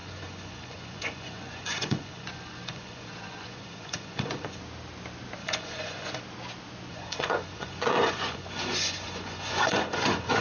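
Painting supplies handled on a worktable: scattered clicks and knocks of jars, brushes and tools being picked up and set down. The knocks grow busier in the last few seconds, with the loudest one near the end, over a steady low hum.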